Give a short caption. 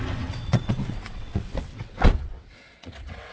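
Rustling and clicks.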